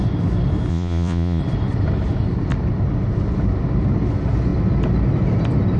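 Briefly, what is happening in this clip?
Road noise inside a moving car's cabin.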